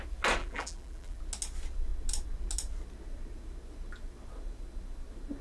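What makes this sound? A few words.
clicks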